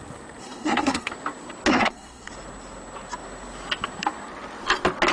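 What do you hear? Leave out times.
Handling noise from the wooden case of an antique sewing machine: irregular knocks, taps and scrapes of wood as it is moved and turned, coming in short clusters.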